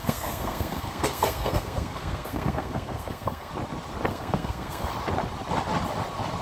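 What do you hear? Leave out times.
Passenger train running at speed, heard from an open coach door: steady rumble and wind rush with the wheels clicking over rail joints.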